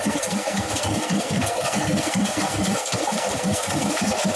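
Rice combine harvester's engine running steadily under load while it cuts and threshes standing rice, a loud continuous rumble with a rapid uneven pulsing in the low end.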